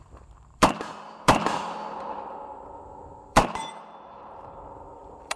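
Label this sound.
rifle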